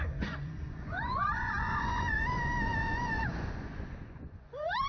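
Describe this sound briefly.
Riders screaming and laughing aboard a Slingshot reverse-bungee ride as it flings them into the air.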